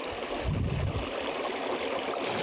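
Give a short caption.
Stream water running steadily.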